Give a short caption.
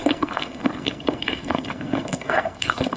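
Close-miked mouth sounds of someone chewing kyoho grape jelly balls.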